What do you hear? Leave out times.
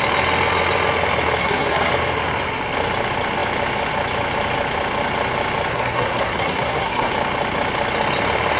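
2001 MCI D4000 coach's Detroit Diesel Series 60 inline-six turbodiesel, heard from inside the bus.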